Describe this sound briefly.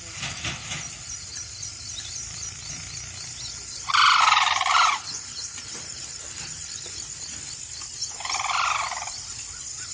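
Sarus cranes calling.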